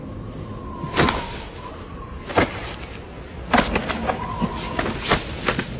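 Five sharp knocks at uneven intervals over a faint background hiss, the last two close together.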